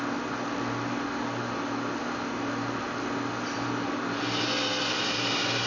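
Minipa Smartman desktop robot arm and its controller giving a low, steady electrical hum under a hiss as the arm lifts a gripped cable. The hiss grows brighter and a little louder about four seconds in.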